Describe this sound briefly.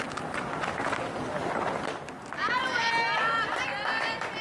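Outdoor softball-field sound.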